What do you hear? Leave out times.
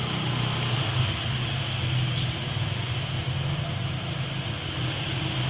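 Steady low machine hum with an even hiss behind it, running unchanged throughout.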